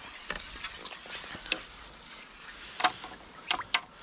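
Water splashing and sloshing as a hooked carp is drawn into a landing net and the net is lifted, with a few sharp clicks and knocks.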